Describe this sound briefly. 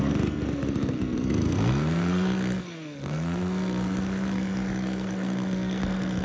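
Mitsubishi TB24 24cc two-stroke brush cutter engine revved to full throttle and held there.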